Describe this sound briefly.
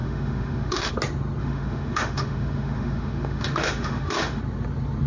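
A woman coughing hard from dry cornstarch in her throat.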